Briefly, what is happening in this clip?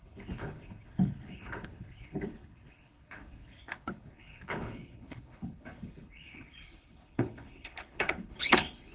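Scattered knocks and clatter of a wooden aviary cage door being handled and shut, with short canary chirps in between.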